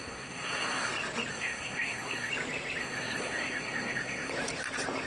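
Outdoor ambience of a rural field with a quick run of high, repeated chirping calls for about three seconds, then a single sharp click near the end.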